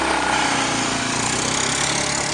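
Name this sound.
motor scooter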